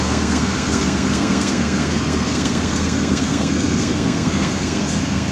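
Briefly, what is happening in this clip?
Steady low rumble with a hiss over it, even throughout and without distinct events.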